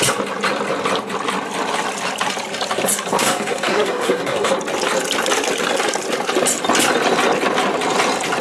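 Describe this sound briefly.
1918 1¼ hp Baker Monitor pumping engine running and working a Beatty water pump.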